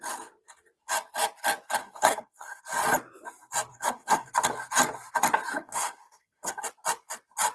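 Cheap shoulder plane pushed across pine end grain in quick, short strokes, about three a second, with a brief pause near the end. The blade is scraping off dust rather than peeling shavings from the end grain.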